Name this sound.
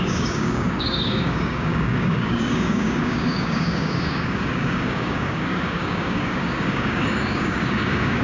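birds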